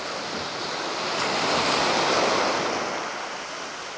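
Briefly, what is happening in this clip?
Sea surf on the beach.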